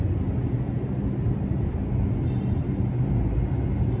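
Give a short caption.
R142 subway train running on the track: a steady rumble with a low, even hum.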